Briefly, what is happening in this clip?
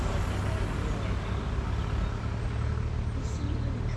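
Vintage tractors and a pickup driving past on a road: a steady low engine chug throughout.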